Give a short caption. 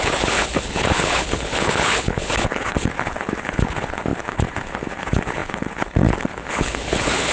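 Steady electrical hum from the record player, with a few faint clicks as the tonearm is handled.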